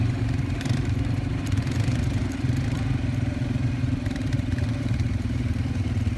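Quad bike (ATV) engines running steadily at low speed as the group rides over sand, a continuous even drone with no revving.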